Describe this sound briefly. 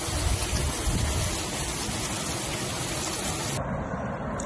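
Heavy rain pouring down and splashing on wet paving and roof tiles, a steady downpour hiss.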